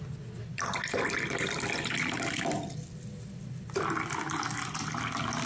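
Liquid poured from a plastic jug into drinking glasses in two pours, the second a little quieter, each splashing for about two seconds.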